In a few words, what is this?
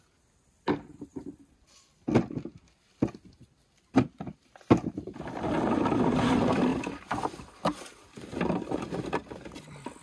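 handling noise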